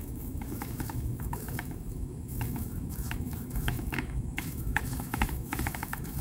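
Paint roller loaded with white paint being rolled over a textured stucco band: a faint run of small, irregular clicks.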